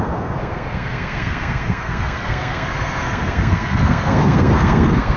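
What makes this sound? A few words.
traffic and wind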